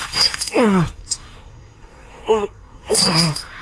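A man groaning, with long moans that fall in pitch about a second in and again near the end. There is a sharp knock at the very start.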